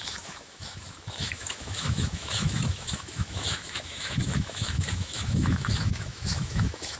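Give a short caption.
Footsteps on a dirt-and-gravel road, each step a low thud with a light crunch, coming in uneven groups as the walker goes along.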